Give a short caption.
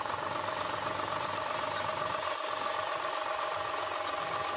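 HTP sprayer running steadily: an electric motor driving a brass triplex piston pump through a belt, a loud even machine hum with a steady whine over it.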